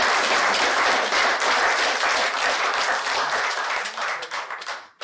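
Audience applauding, a dense patter of many hands clapping that thins out near the end and then cuts off abruptly.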